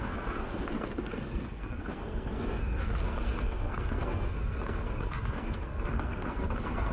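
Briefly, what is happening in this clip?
Mountain bike descending fast on a dirt trail: wind buffeting the camera microphone over tyres rolling on dirt and rock, with constant small rattles and clicks from the bike.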